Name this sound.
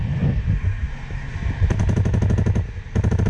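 airsoft gun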